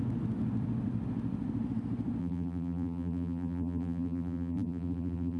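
Kawasaki Ninja 300's parallel-twin engine running steadily while the motorcycle rolls along in traffic.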